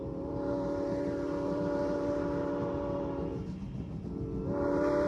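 Steam locomotive whistle, Norfolk & Western No. 475's chime whistle, sounding a chord of several notes in two long blasts: the first held for about three and a half seconds, the second starting about a second later and still sounding at the end. A low rumble from the train runs underneath.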